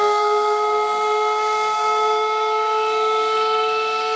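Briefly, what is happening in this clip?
Federal Sign & Signal Model 5A three-phase fire siren sounding an attack signal.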